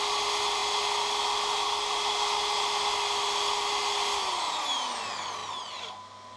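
Corded electric drill running at a steady speed, spinning a thin stainless-steel tube held in a yellow pad to clean its surface. The motor whine falls and dies away about four and a half seconds in. A couple of light metallic clicks follow near the end.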